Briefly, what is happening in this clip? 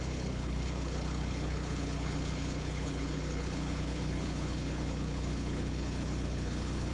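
Small gasoline engine of a Woodland Mills portable bandsaw mill running steadily.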